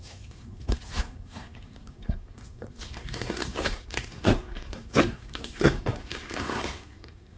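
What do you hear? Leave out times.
Thick foam-bead slime being squeezed, folded and stretched by hand.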